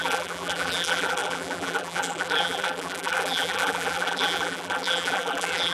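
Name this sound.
songbird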